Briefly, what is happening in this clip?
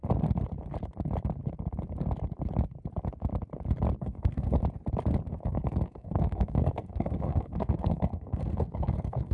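Wind buffeting the microphone, mixed with the continuous rumble and rattle of riding fast down a rocky dirt trail. The noise is steady and loud, with no engine note in it.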